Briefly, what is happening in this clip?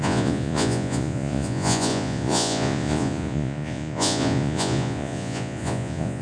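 Commercial kitchen work clatter: irregular knocks and clanks of pans, lids and utensils, over the steady hum of the exhaust hood fan.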